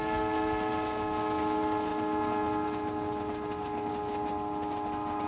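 Train horn sounding one long steady chord of several tones, starting suddenly and held, slowly fading near the end.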